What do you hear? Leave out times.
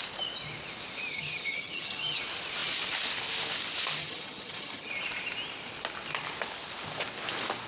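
Camping gear being packed by hand.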